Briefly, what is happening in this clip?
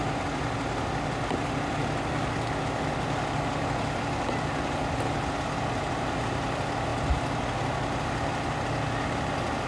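Fire truck engine idling steadily, a constant drone with a low hum, broken by a few short knocks and thumps.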